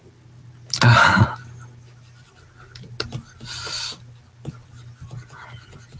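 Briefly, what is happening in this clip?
Pen stylus faintly scratching and tapping on a graphics tablet, over a low steady hum.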